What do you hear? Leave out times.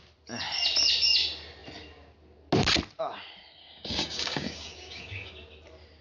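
Plastic water bottle being flipped and landing on a hard surface again and again.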